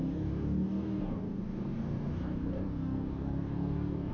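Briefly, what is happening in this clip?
Dodge Challenger R/T's 5.7-litre Hemi V8 heard from inside the cabin, running steadily under way.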